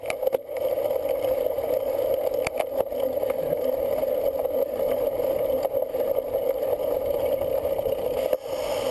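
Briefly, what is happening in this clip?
Cyclocross bike being ridden at race pace: steady running noise from the tyres and drivetrain.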